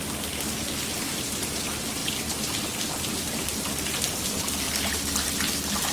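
Steady heavy rain falling on a flooded driveway and its puddles: a dense hiss of drops flecked with countless small ticks.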